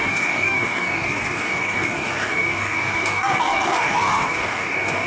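Tabletop wet grinder running steadily, its motor humming with a high whine as the stone rollers grind soaked black rice and red rice with tomatoes into dosa batter. A short stretch of clatter comes about three and a half seconds in.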